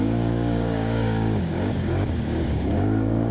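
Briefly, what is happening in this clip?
Can-Am Outlander 850 XMR ATV's V-twin engine running hard at fairly steady revs.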